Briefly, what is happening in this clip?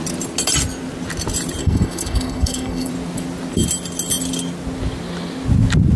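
Light metallic clinks and rattles in irregular clusters as fishing tackle is worked free of a small sockeye salmon lying in a rubber-mesh landing net with a metal frame.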